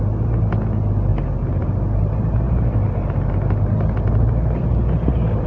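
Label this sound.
bus engine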